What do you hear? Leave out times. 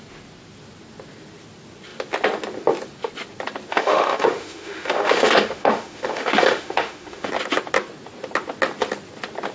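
Power cord being fed by hand into the cable storage in the plastic base of a Moulinex i-Companion XL cooking food processor.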